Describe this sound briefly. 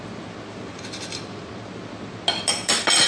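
Metal table knife cutting a pancake on a ceramic plate, with faint light taps.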